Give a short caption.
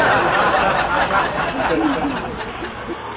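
Motorcycle ride in traffic.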